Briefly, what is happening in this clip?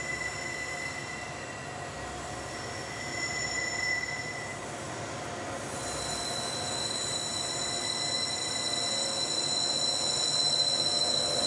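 Freight train led by SCT-class and CSR-class diesel locomotives rounding a curve, its wheel flanges squealing with steady high-pitched tones over the rumble of the train.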